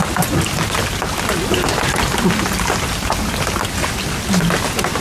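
Light rain falling: scattered drops tapping irregularly on the river water and nearby surfaces.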